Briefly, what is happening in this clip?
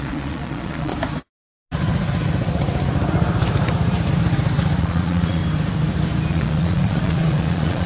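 Steady background traffic noise, a low engine hum.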